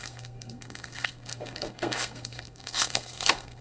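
Hockey card pack's wrapper being torn open and crinkled by hand: a run of short crackling rustles, loudest about three seconds in.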